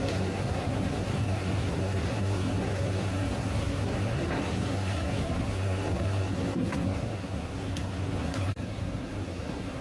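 Steady machine hum of kitchen ventilation, with a few light clicks and one louder knock of a utensil on a cutting board as butter is brushed over naan.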